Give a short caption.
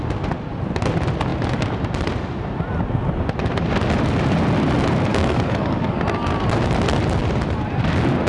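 Finale of a large professional fireworks display: a dense, unbroken barrage of aerial shell bursts and crackle.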